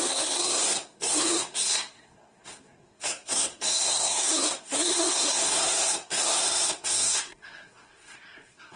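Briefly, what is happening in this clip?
Cordless drill boring into a wooden block.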